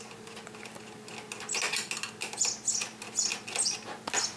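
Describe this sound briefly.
Small screwdriver turning screws out of a heater's metal switch strip: a run of irregular clicks and short high scrapes of metal on metal.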